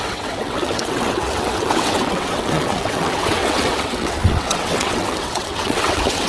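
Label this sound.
river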